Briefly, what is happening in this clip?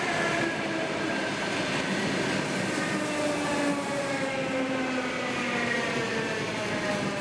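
EP2D electric commuter train running into the platform.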